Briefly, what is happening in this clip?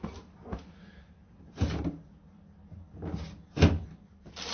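Plastic lint filter of a Hoover tumble dryer being pulled out of its slot in the door rim and handled.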